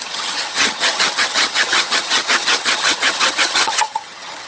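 Curved pruning saw cutting through a thin dead branch with quick, even strokes, about six a second, ending in a sharp crack near the end as the cut piece breaks off.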